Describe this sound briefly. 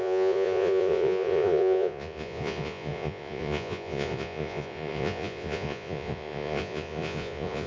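Steam locomotive C61 20 passing close by: its running noise builds.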